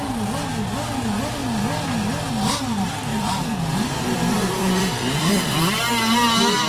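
Several radio-controlled racing boat engines revving up and down over and over, about twice a second. A higher, wavering engine whine joins about five and a half seconds in.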